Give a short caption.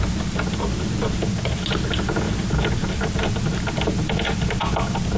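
Scattered small clicks and taps of a screwdriver and metal parts being handled on a sewing machine's needle plate and bobbin area, a few sharper knocks standing out, over a steady low hum.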